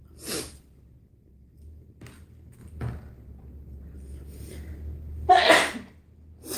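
A person sneezing: a loud sneeze about five and a half seconds in, followed by a shorter one about a second later, with a few fainter short bursts earlier.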